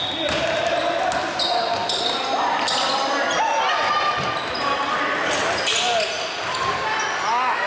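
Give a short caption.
A basketball game on a hardwood court in a large, echoing gym: a ball being dribbled and bounced, with shoes squeaking on the floor in short high squeals several times. Players and spectators are calling and chattering throughout.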